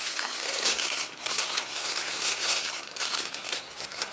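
Small plastic bag crinkling in the hands as it is worked open: a faint, irregular crackle of many small ticks.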